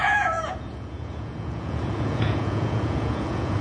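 The end of a rooster's crow, a drawn-out pitched call falling slightly and cutting off within the first second. After it there is only a low steady background rumble.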